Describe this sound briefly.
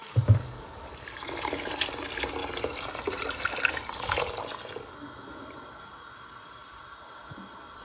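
A knife chops fresh green herbs on a wooden cutting board.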